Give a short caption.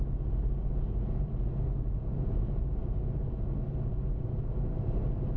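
Steady drone of a car cruising at highway speed, heard inside the cabin: engine, tyre and wind noise.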